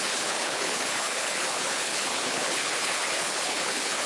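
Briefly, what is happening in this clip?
Waterfall pouring down close by: a loud, steady rush of falling water.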